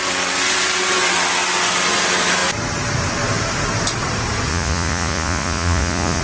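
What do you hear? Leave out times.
Power drill running steadily as it bores overhead into the ceiling for a cable conduit.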